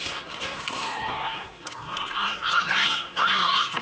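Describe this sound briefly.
Domestic farm fowl calling repeatedly.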